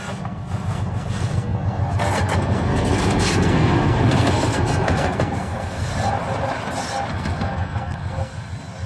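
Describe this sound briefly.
3TE10M diesel locomotive passing close by, its two-stroke 10D100 diesel throbbing.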